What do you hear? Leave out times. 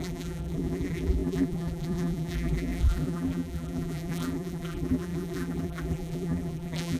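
Paintbrush working acrylic paint onto a canvas: faint, scratchy brush strokes over a steady low hum.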